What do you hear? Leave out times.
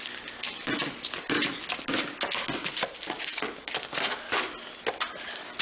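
Basketball dribbled on a concrete driveway: a long, uneven run of sharp bounces.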